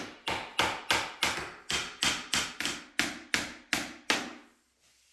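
Hammer driving finish nails into a wooden window stool: a steady run of sharp strikes, about three a second, that stops about four and a half seconds in.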